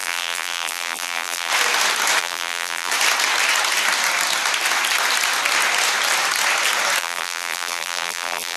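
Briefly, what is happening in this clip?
A small audience applauding steadily, many hands clapping together.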